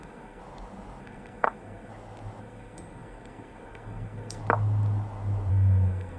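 Two sharp clicks about three seconds apart, the chess website's piece-move sounds as moves are played in an online game. A low hum comes up in the second half and is the loudest sound.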